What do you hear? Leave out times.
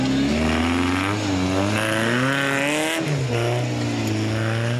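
Off-road trial buggy's engine revving hard while climbing over rocks, its pitch rising and falling again and again.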